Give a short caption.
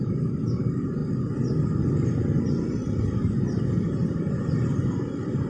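Road traffic of motorcycles and cars driving across a level crossing: a steady mix of small engines running and tyres on the road.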